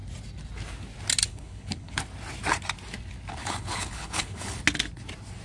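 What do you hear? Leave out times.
Cardboard shipping boxes being handled and slit open with a box cutter: a run of scrapes, knocks and rustles of cardboard and packing tape.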